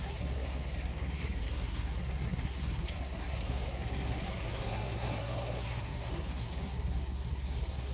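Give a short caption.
Bobcat skid-steer loader's engine running steadily under load while its forklift forks dig out and lift shrub roots.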